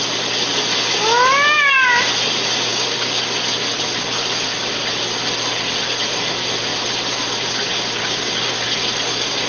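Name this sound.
cat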